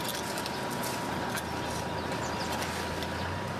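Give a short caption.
Outdoor ambience of small birds chirping in short, repeated high notes over a steady background noise.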